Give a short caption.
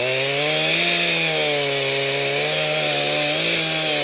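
Chainsaw running at high revs close by, its engine note sagging and recovering again and again.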